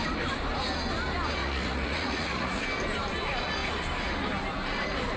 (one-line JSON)
{"title": "Nanjin Road, Shanghai - Store shopping district", "date": "2013-11-30 20:06:00", "description": "walking in the Store shopping district, Walking through the streets of many tourists, Binaural recording, Zoom H6+ Soundman OKM II", "latitude": "31.24", "longitude": "121.48", "altitude": "10", "timezone": "Asia/Shanghai"}